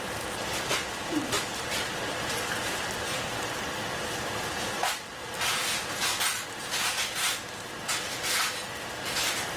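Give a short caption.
Food sizzling steadily in hot oil in a pan.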